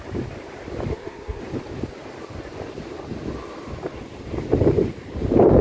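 Wind gusting across the microphone at the seashore, with irregular rumbling buffets that grow louder near the end, over the wash of breaking surf.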